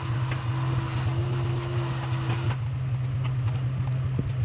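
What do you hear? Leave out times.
A steady low machine hum, with scattered small clicks and taps.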